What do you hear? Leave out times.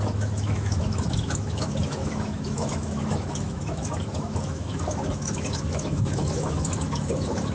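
Water dripping and trickling close by around a small boat, with scattered small ticks and a few light knocks, one a little louder late on.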